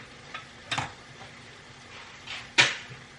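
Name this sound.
kitchen utensils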